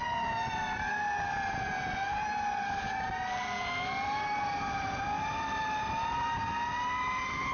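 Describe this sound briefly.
Several fire engine sirens wailing at once, their tones sliding up and down and crossing each other.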